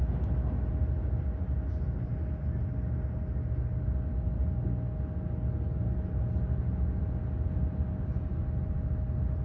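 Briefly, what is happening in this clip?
Freight train of loaded flatcars rolling steadily past: a continuous low rumble of wheels on rail with a faint steady tone over it, and a few short sharp ticks here and there.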